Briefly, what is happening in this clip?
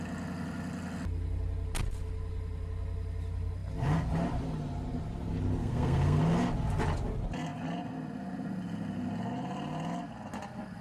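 Engine of a Land Rover-powered Bowler off-road car idling steadily.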